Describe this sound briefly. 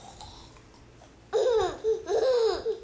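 A baby laughing.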